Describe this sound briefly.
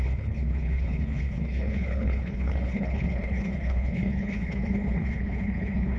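Dune buggy's engine running and revving on board as it climbs and drops over sand, its pitch rising and falling with the throttle.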